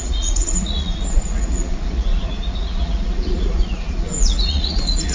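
Birds chirping in short high notes scattered throughout, with a quick run of falling notes near the end, over a steady low rumble.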